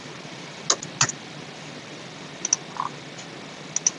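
A few sparse computer mouse clicks, single and in quick pairs, the two loudest close together about a second in, over near-silent room tone.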